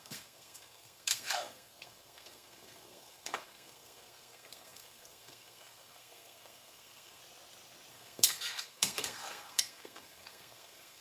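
Tomato sauce simmering in a pan, a faint hiss with scattered sharp pops. A loud cluster of clicks and clatter about eight and a half to nine and a half seconds in as a utensil drops more spaghetti into the pan.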